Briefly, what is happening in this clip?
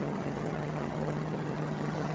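Motorbike running steadily on the road with heavy wind and road noise over a steady low engine hum.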